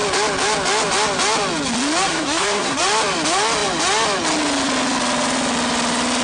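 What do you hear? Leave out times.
Racing engine revved in quick throttle blips.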